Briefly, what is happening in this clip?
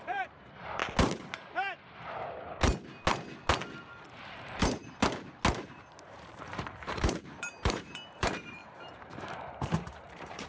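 Rapid gunfire from a 3-gun competition stage, dozens of sharp shots in quick strings with short pauses between.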